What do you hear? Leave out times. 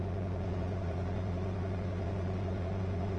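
Lorry's diesel engine idling steadily: an even, low hum.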